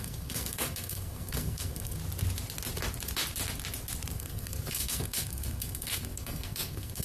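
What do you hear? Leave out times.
Fire crackling.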